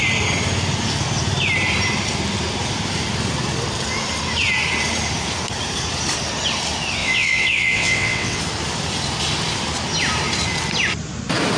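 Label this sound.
bird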